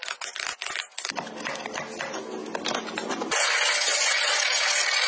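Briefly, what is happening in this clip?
Hand woodworking in hardwood.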